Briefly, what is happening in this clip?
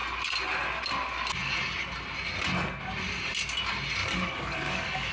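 Rolling ball sculpture running: 1/4-inch chrome steel balls rolling and clicking along stainless steel wire tracks while its gear-and-chain lift mechanism turns, giving a continuous patter of small metallic clinks.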